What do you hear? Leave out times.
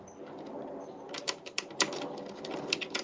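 A rapid, irregular run of sharp light clicks and taps: fingernails clicking against a hard tabletop and each other while nail stickers are pressed on.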